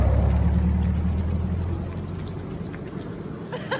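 A truck's low engine rumble fading away over about two seconds, leaving a soft steady hiss.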